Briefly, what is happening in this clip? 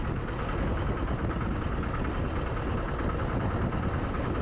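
Auto-rickshaw engine running steadily as it drives along a road, heard from on board with wind and road noise.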